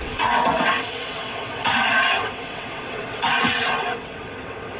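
Long ladle stirring and scraping through frying okra in a large metal cooking pot: four scraping strokes about a second and a half apart.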